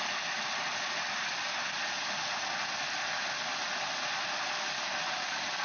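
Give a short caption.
Claas Lexion 8700 combine harvester at work cutting standing grain maize.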